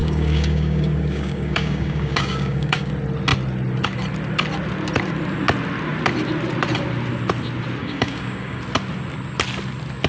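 A small hand digging tool chopping into soil, digging out a metal-detector target: about fourteen sharp strikes at a steady pace, a little under two a second. A low steady hum runs underneath and fades away.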